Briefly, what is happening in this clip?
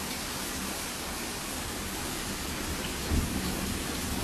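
Heavy rain falling steadily.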